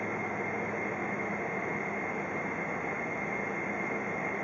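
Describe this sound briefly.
Boeing 777-200's jet engines at taxi power heard from inside the cabin: a steady, even rush of engine and air noise with a constant high whine.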